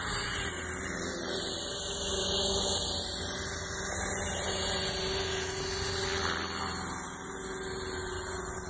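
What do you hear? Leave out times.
Electric 450-size RC helicopter (E-Razor 450) in flight: a steady whine of the motor and rotor blades.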